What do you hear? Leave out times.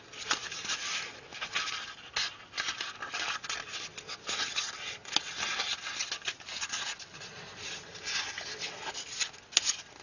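Origami paper rustling and crinkling as it is folded and creased by hand, with many small crackles throughout.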